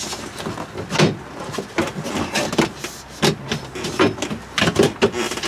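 Knocks, clicks and light rubbing as an RV window's interior trim ring is handled and pressed into place against the frame: one sharp knock about half a second in, then several lighter taps.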